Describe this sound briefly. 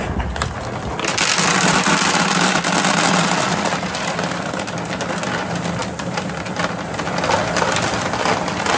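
Dry dog kibble pouring from a bag into a plastic storage bin.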